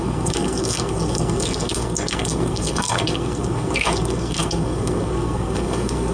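Water poured in a thin stream from a plastic cup into a pan of peeled boiled quail eggs, heard as a faint series of drips and plinks, two of which drop in pitch about three and four seconds in.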